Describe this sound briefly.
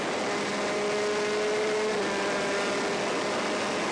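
Honda RS125 two-stroke single-cylinder race engine, heard onboard at speed.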